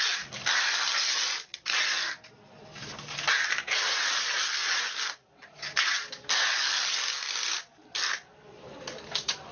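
Packing tape being pulled off its roll in several rasping pulls of about a second each, with the plastic wrapping around a long pole crinkling.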